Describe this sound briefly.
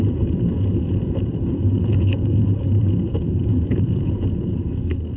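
Steady low rumble of bicycle tyres on tarmac and wind on a bike-mounted camera during a road ride, with a few faint clicks.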